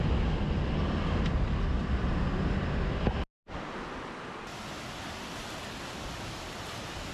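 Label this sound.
waterfall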